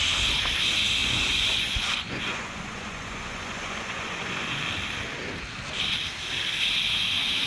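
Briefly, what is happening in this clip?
Wind rushing past the cockpit of a Cumulus motorglider and buffeting the camera microphone.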